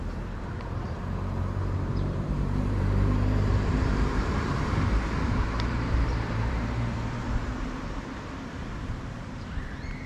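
A road vehicle passing on the street: a low engine hum with tyre and road noise that swells, is loudest around the middle, and fades away.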